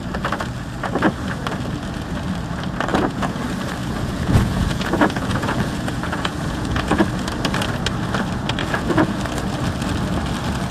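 Rain striking a car's roof and windshield, heard from inside the cabin: a steady hiss with many sharp drop hits scattered throughout.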